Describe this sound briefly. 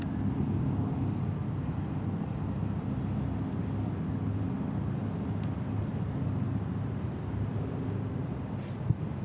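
Steady outdoor ambience.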